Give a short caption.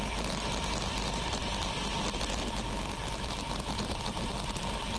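Steady wind rush and rolling road noise picked up while riding a road bike, heavy at the low end, with a faint high steady tone over it.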